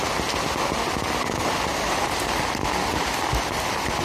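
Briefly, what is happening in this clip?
Heavy rain falling steadily on a pond and leafy plants, an even hiss dotted with many sharp taps of single large drops close by.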